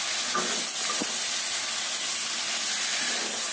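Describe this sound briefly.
Cauliflower and potato pieces sizzling in a masala in a kadai. A metal spatula stirs them, scraping and knocking against the pan a few times.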